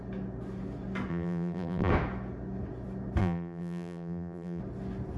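Wooden kitchen cabinet door shut with a sharp knock about two seconds in, then a softer knock a second and a half later, with light taps around them.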